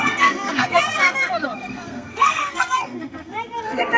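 Lively chatter of a group of women and children talking over one another in high voices. It eases off briefly past the middle, then picks up again.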